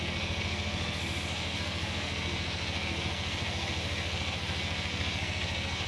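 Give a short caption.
Vertical band sawmill running steadily, its blade sawing lengthwise through a teak log.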